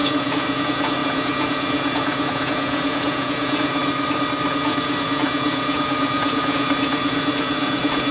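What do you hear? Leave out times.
Small metal lathe running, a boring bar cutting steel in the four-jaw chuck: a steady motor and gear hum with faint regular ticking.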